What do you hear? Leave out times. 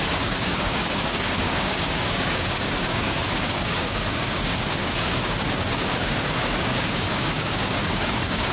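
Hurricane-force wind with driving rain: a loud, steady rush of noise that does not let up.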